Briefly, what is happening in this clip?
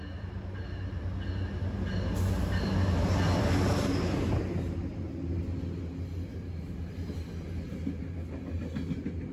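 Metro-North Harlem Line commuter train running through the station at speed.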